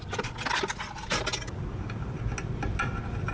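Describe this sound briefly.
Hands handling small hardware and tools.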